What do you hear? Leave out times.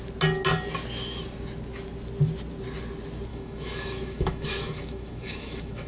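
A spatula scraping and knocking against the sides and bottom of a stainless steel stand-mixer bowl as thick cookie dough and flour are worked down by hand.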